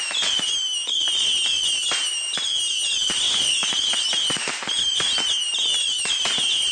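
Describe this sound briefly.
Whistling fireworks going off in rapid succession.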